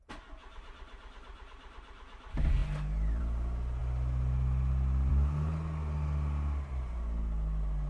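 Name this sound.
car engine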